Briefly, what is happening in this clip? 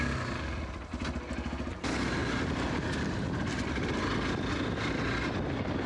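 Hero XPulse 200 single-cylinder motorcycle engine starting and running.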